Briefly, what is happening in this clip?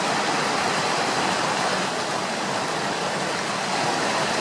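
Waterfall cascading down a sloping rock face: a steady, even rush of falling water.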